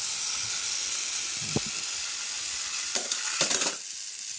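Battery-powered Thomas & Friends toy engines whirring with a steady high hiss, with a few plastic clunks as they are handled. The whir cuts out about four seconds in.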